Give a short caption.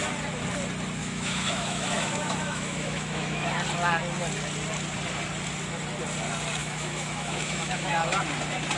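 A pump engine runs steadily, feeding fire hoses whose water jets spray with a constant rushing noise. Scattered voices of firefighters and bystanders come and go over it.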